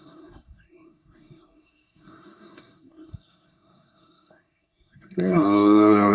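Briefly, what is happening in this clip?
Bull Cape buffalo bellowing in distress while pinned down by lions.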